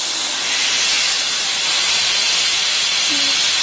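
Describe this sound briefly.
Beef smash-burger patty sizzling loudly on a Blackstone steel griddle at about 450–470 degrees while it is pressed flat with a burger press. The sizzle is a steady hiss throughout.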